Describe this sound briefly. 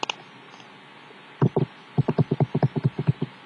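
Computer keyboard keystrokes, clicking in two bursts.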